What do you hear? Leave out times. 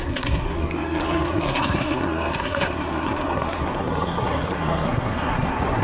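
Wind rumbling on the microphone.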